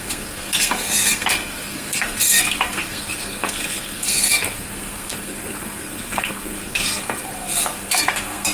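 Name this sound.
spatula and pan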